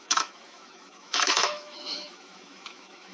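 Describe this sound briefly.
Computer keyboard keystrokes.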